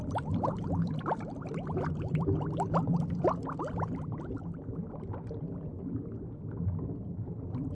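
Bubbling, gurgling watery sounds, many short quick pitch sweeps, over a low steady hum.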